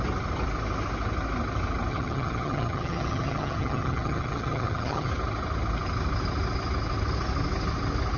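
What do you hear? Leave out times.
Fire trucks queued in a slow convoy, their engines idling with a steady, even rumble.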